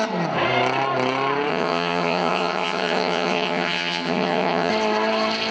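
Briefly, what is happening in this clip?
Drift car engine held at high revs through a long sideways slide, with tyre squeal.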